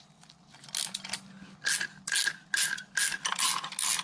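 A diaphragm-spring compressor tool being worked off an automatic-transmission clutch drum: about eight short metallic rasping strokes from a hand tool turning on the tool's threaded shaft, starting about a second in.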